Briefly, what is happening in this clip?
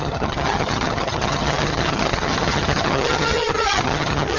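Loud, distorted rush of road and wind noise inside a moving vehicle, picked up by a dashcam microphone, as the vehicle runs off the highway into the grass.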